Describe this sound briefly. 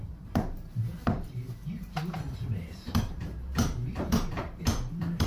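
Hand hammer striking at brickwork and a steel beam in a wall opening: about a dozen sharp, clattering knocks at an uneven pace, over a steady low hum.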